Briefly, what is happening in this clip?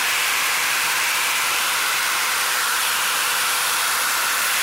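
Makita GA6010 150 mm angle grinder (1050 W, 10,000 rpm) running free with no load, its motor and cooling fan giving a strong, steady whine.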